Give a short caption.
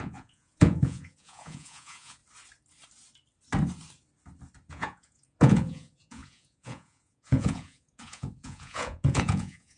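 Finned aluminium electric-motor housing being washed with a brush in a metal basin of liquid: irregular knocks as the casing is turned and bumped against the basin, with brush scrubbing and splashing between them.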